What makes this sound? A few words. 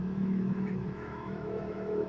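motorcycle engine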